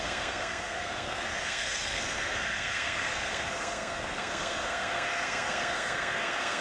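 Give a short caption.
Airliner engines running as the plane taxis: a loud, steady rushing whine with a held tone underneath, swelling and easing a little.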